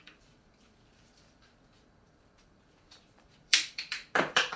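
A selfie stick holding a tablet being handled: quiet at first, then, about three and a half seconds in, a fast run of about eight sharp clicks and knocks within a second or so, some with a dull thud.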